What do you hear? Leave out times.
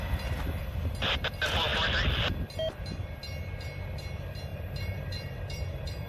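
Norfolk Southern double-stack intermodal freight train rolling past, with a steady low rumble of wheels on rail.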